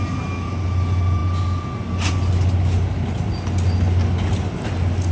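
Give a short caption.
Mugunghwa-ho passenger train coming to a stop at a platform.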